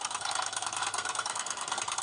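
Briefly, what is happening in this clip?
Wind-up clockwork timer of a Perfection-style game ticking rapidly and evenly as it counts down. A few sharper clicks stand out as plastic shapes are pushed into the board.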